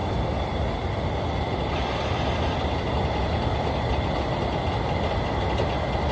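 A hot-air balloon's propane burner blast cutting off right at the start, then an even, steady background noise with a faint thin high tone while the balloon drifts with the burner off.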